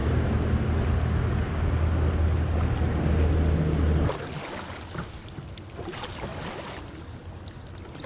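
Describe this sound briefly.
Kayak paddling heard through a bow-mounted action camera: a loud steady rumble of wind buffeting the microphone over moving water.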